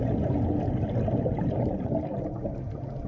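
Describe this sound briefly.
Scuba regulator breathing heard underwater.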